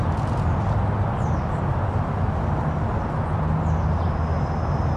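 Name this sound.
ambient noise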